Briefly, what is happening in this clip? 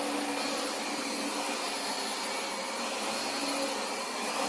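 Dyson upright vacuum cleaner running continuously, a steady motor whine over rushing air, vacuuming Zorb dry carpet-cleaning compound out of the carpet.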